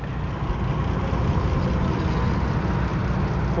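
Oliver 880 tractor engine idling steadily.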